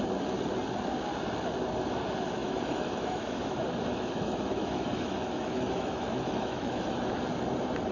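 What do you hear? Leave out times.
Scale-model Sea King helicopter running on the ground with its rotors turning.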